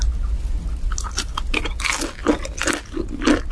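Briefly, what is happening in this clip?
Close-miked ASMR eating sounds.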